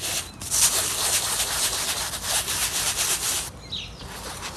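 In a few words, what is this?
paintbrush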